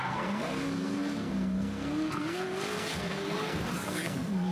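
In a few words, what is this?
drift car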